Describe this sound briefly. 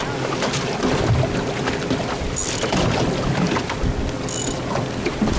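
Boat motor idling with a steady low hum, with irregular knocks of small waves against the hull.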